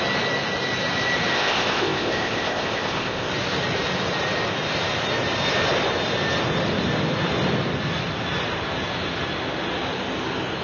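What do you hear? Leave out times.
Boeing 747 jet engines running at high power on the takeoff roll, with a loud rushing noise.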